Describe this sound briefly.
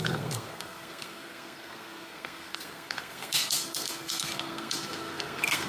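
Metal shield over a laptop's M.2 SSD being pressed into place by fingertips.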